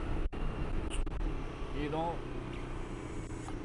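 Wind buffeting the microphone in a loud, low rumble while riding a motor scooter, with the scooter's engine running underneath. The sound cuts out briefly about half a second in.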